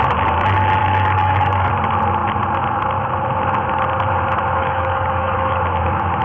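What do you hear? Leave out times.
Motorcycle engine running steadily while riding along a winding road.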